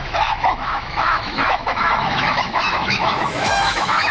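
A group of animals giving many short, overlapping yelps and barks in quick succession while they corner and harass a big cat.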